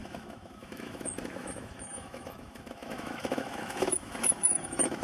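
Trials motorcycle engine revving in short throttle blips as the bike climbs over rocks, getting louder in the last couple of seconds.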